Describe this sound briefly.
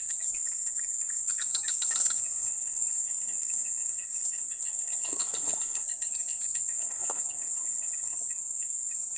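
Chorus of insects: a steady high-pitched drone with trains of rapid pulsing chirps that come and go.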